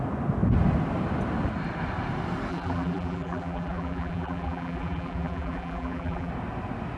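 Steady distant city traffic noise, a low even rumble, with one brief low thump about a second in.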